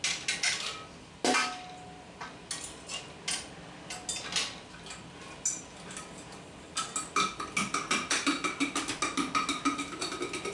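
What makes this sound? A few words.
pots and pans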